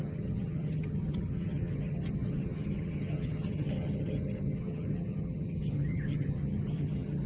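A steady low motor hum, like an engine running at a constant speed, with an even hiss above it.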